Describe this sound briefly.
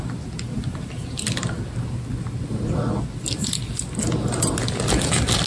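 Mostly near silence.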